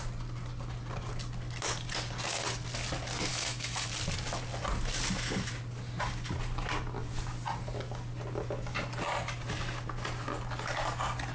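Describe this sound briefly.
Plastic and foil wrappers of football card packs crinkling and tearing as they are opened by hand, in irregular crackly bursts over a steady low hum.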